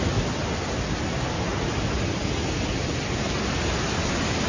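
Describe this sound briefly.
Steady rushing roar of a large waterfall pouring over the cliff beneath the bridge, mixed with wind on the microphone.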